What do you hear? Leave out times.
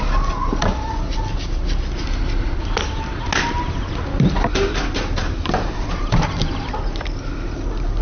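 Scattered sharp knocks and clicks of meat being worked by hand on a wooden cutting board and onto metal skewers, over a steady outdoor background.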